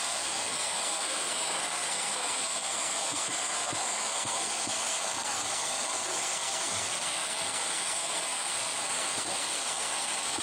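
Steady high-pitched drone of a summer cicada chorus, changing slightly about six and a half seconds in, with a few faint clicks.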